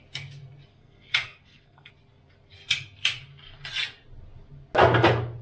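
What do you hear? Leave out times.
Scattered small clicks and taps of hands working on cable and a lamp fitting at the ceiling.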